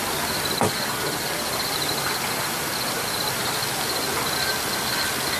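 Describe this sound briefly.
Crickets trilling steadily in a high, pulsing chirp over a quiet background hum, with three sharp knocks.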